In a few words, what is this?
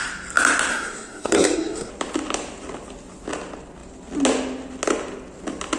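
clay cup crunching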